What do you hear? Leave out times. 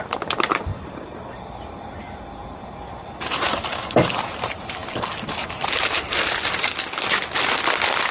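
Crinkling and rustling of something being handled.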